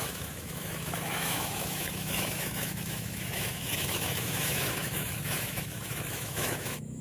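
Thin plastic bag rustling and crinkling as it is handled close to the microphone. The rustling stops abruptly near the end.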